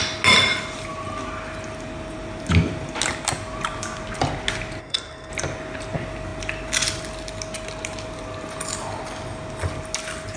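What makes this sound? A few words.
dishes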